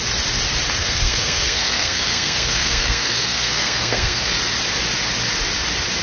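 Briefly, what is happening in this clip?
Water squirted from a squeeze bottle onto a hot flat-top griddle around taco-seasoned ground beef, hissing loudly as it boils off in steam.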